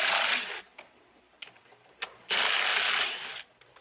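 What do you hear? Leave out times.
Makita brushless cordless driver running in four short bursts, the last one brief, as it backs out the small 8 mm intake plenum bolts on a 3.6L Pentastar V6. Light clicks of the tool being set on each bolt come between the bursts.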